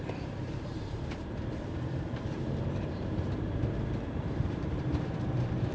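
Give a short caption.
Steady low road and engine rumble inside the cabin of a moving Fiat Ducato-based motorhome, with a few light knocks and rattles.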